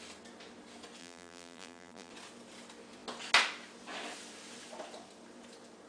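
A single sharp knock about three and a half seconds in, followed by brief scraping, over a steady faint hum.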